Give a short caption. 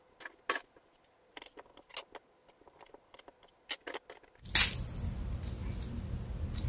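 Knife cutting through slices of sandwich bread on a wooden cutting board: a run of quick, faint crackling ticks as the blade goes through the crust.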